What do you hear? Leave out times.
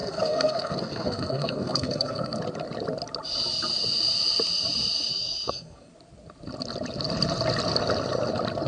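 Underwater breathing through a scuba regulator: several hissing inhalations through the regulator alternate with the bubbling of exhaled air.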